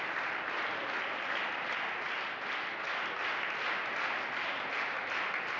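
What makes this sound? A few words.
applause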